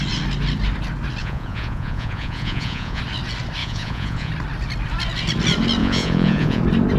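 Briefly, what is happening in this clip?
Gulls and other waterbirds calling repeatedly over open canal water.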